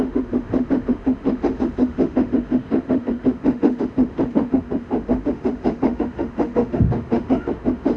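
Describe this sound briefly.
BR Standard Class 4 4-6-0 steam locomotive working hard up a cliffside gradient with an excursion train.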